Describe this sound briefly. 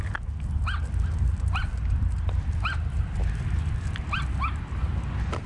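Labrador retriever walking, picked up by a camera harnessed to its back: a steady low rumble from the dog's body and steps.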